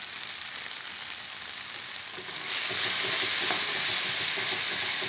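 Onion-and-spice masala sizzling in hot oil in a deep metal pan. It grows louder about two and a half seconds in, as a flat metal spatula starts stirring it around the pan.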